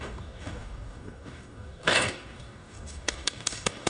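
Footsteps crunching on dry leaves and ground, faint at first, with a louder rustle about two seconds in and quicker, sharper steps in the last second as the walker comes close.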